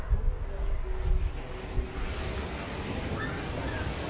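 Wind buffeting the microphone, with ocean surf washing in the background and swelling about halfway through.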